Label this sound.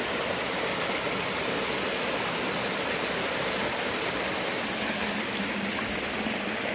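stream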